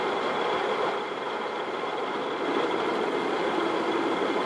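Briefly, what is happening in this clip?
Engine lathe running with its spindle on freshly installed bearings, the headstock gearing giving a steady whine while the tool takes a light turning cut along a steel bar.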